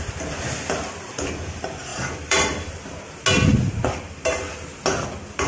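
A metal spoon stirring halwa simmering in milk in a metal kadhai, over a steady low sizzle. In the second half the spoon knocks sharply against the pan about once a second.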